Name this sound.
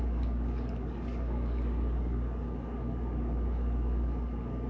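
hum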